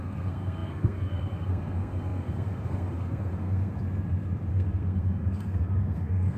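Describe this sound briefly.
Car driving, heard from inside the cabin: a steady low engine and road rumble.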